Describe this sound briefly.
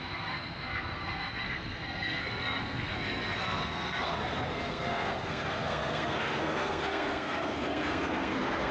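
Jet airliner departing under take-off power.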